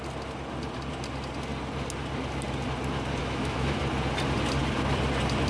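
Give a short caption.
Indy-style open-wheel race car's engine heard from on board.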